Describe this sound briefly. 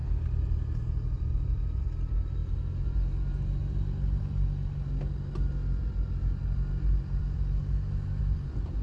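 Steady low rumble of a car driving, heard from inside the cabin: engine and tyre noise on the road, with a faint wavering whine above it.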